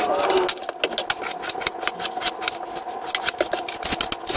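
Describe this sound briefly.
A notched trowel scraping flooring adhesive across an OSB stair tread, with many small clicks and scrapes.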